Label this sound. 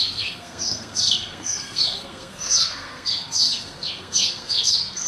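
sparrow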